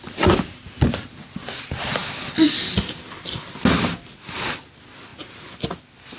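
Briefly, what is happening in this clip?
Handling noise from a phone camera being picked up and moved by hand: scattered knocks and bumps with rustling.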